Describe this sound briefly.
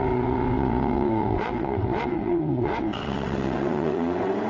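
Kawasaki Ninja H2's supercharged 998 cc inline-four engine revving hard through the exhaust, its pitch climbing in long rises and falling back several times.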